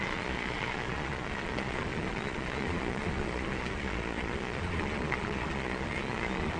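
Steady outdoor rumble and hiss of wind and sea, with no distinct events.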